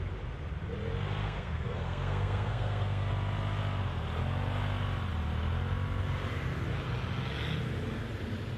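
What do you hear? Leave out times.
LS6 V8 swapped into a Nissan Patrol, running continuously and blipped and revved several times, its pitch rising and falling in swells.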